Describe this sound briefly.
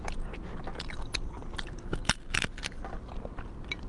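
Close-miked eating: spicy shellfish in chili oil being pulled apart by hand and chewed, with many small clicks and cracks of shell.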